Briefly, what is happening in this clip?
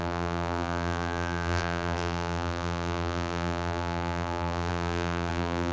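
Steady machine hum of an Amada HG1003 ATC press brake running between bends while a part is set against the back gauge.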